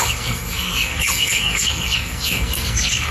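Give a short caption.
Birds chirping quickly and repeatedly in the background, short high falling notes.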